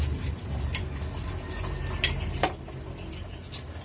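Knife clicking against a plate while mango is being cut and peeled: a handful of sharp, separate clicks, the loudest about two and a half seconds in.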